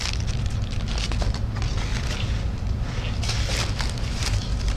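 A low steady hum with light paper rustles and small clicks every second or so, as paper cutout puppet figures are handled and moved.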